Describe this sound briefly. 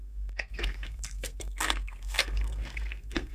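Close-miked chewing of sweet-sauced Korean fried chicken (yangnyeom chicken): a steady run of crunchy, wet mouth sounds and bites.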